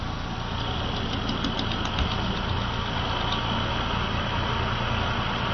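Homemade axial-flux permanent-magnet motor/generator running at a steady speed with a faint, even hum, its generator coils loaded to charge the battery. A faint high steady whine joins about half a second in.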